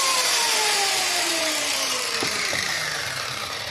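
Angle grinder spinning down after being switched off: its whine falls steadily in pitch and fades as the disc coasts to a stop. A light knock comes about two and a half seconds in.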